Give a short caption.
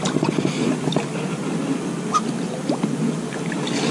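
Close rustling and scraping of grass and clothing brushing against a body-worn camera as an angler moves through tussock grass with a fishing rod.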